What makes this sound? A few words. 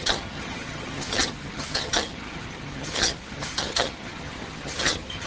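packaging machine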